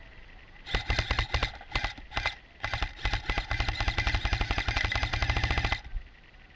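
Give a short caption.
Airsoft gun firing on full auto.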